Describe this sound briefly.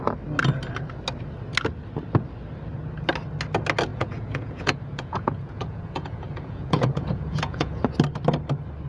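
Ratchet and socket on an extension bar working the clutch master cylinder's mounting nuts on the pedal bracket: irregular metallic clicks and clanks, some in quick clusters, over a steady low hum.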